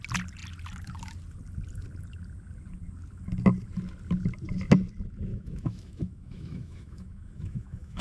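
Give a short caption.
Water splashing in irregular bursts, with scattered sharp knocks, over a steady low rumble.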